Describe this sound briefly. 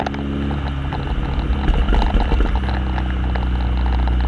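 Exhaust of a 2015 MINI Cooper Hardtop with John Cooper Works exhaust, recorded at the twin tips while driving: the engine note climbs through two hard accelerations and a shorter rev change, each cut off suddenly when the throttle lifts or the gear changes. A few short, sharp pops come between the pulls.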